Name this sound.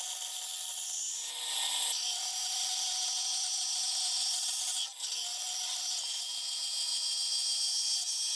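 power saw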